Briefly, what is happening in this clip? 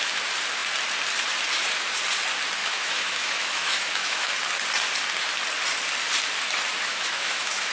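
Steady rain falling on a hard surface: an even hiss with frequent sharper individual drop hits.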